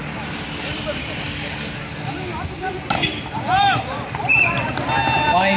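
Outdoor volleyball match ambience: a low murmur of spectators' voices, then one sharp smack about three seconds in followed by shouts. A voice starts calling near the end.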